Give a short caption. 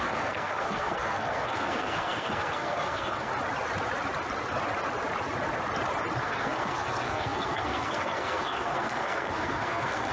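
Steady rushing of a wide, fast-flowing river current.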